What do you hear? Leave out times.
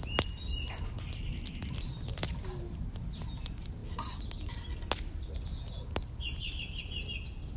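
Small birds chirping in short repeated trills and calls, on and off throughout, over scattered sharp clicks and taps and a steady low rumble.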